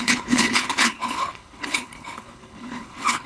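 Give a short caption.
Stainless steel pressure cooker pot and its lid, with a folding steel firebox stove, being handled: scattered sharp metal clanks and clinks, some ringing briefly.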